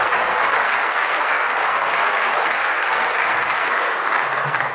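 Audience applauding, a dense spread of hand claps that eases off near the end.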